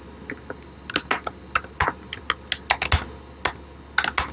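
Typing on a computer keyboard: an irregular run of keystroke clicks starting about a second in, as a name is entered into a web form.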